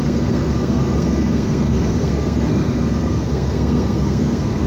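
Steady cabin roar inside a CRJ-700 regional jet on approach, from airflow and its rear-mounted turbofan engines, with a faint steady whine above it.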